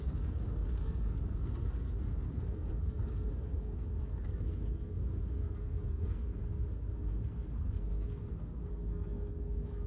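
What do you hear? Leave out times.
Cabin noise of an Airbus A319-132 heard from a window seat.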